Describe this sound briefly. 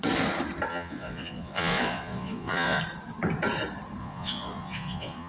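Eating sounds: a spoon clinking and scraping on a ceramic plate with chewing, as short irregular clicks and scrapes.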